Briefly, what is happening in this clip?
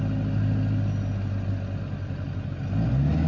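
Duramax turbo-diesel V8 pickup engine idling low.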